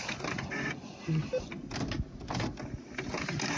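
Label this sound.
printer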